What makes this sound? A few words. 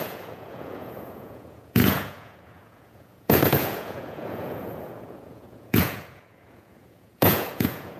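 firework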